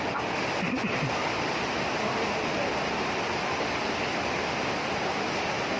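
Steady hiss of background noise, with a few short high squeaks and one low sound falling in pitch in the first second or so.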